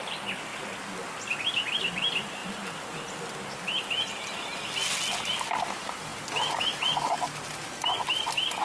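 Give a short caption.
Birds calling.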